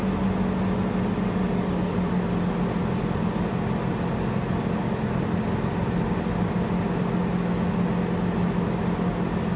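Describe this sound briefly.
A car driving at a steady speed, heard from inside the cabin.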